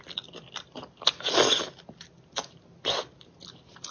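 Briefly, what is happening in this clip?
A person chewing and biting spicy marinated shrimp close to a clip-on microphone.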